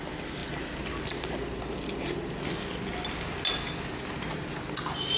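Chopsticks and a spoon clicking against ceramic bowls while eating, with one sharp clink a little under three and a half seconds in and a short ringing clink near the end, over a steady low background hum.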